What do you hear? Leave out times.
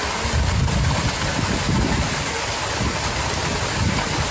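Small waterfall pouring into a rock pool: a steady rush of falling water.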